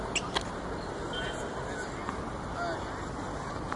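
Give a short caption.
Tennis ball struck by rackets and bouncing on a hard court.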